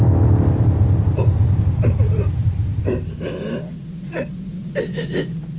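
Low rumble of an explosion dying away, then a character's short, ragged gasps for breath, a dozen or so in uneven bursts.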